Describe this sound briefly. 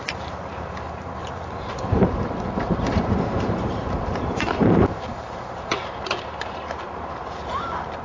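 Baseball field ambience: a few sharp knocks.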